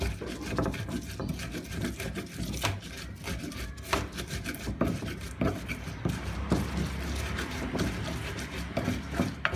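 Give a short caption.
A wooden pestle (ulekan) grinding and crushing fresh red chilies and salt in an earthenware cobek: quick rubbing, scraping strokes against the clay with many sharp knocks.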